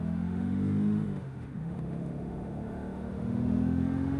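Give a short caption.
Kymco K-Pipe 125's single-cylinder four-stroke engine while riding, heard from inside the rider's helmet.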